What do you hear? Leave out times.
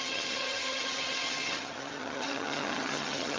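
Portable sawmill running.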